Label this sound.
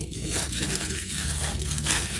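wrapping paper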